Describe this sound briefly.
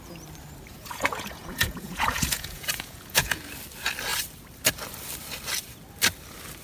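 Bare feet wading in shallow muddy water.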